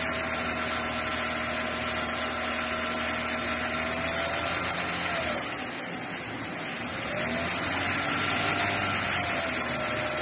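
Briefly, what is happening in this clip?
Kia Rio engine running under the open hood with a steady whine.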